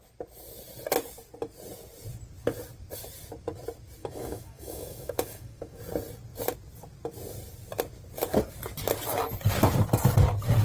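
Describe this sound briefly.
Wooden cigar boxes handled on a cutting mat: a run of clicks, knocks and scrapes.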